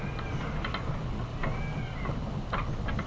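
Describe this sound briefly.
HP 106 hot tapping machine's boring bar being turned by hand.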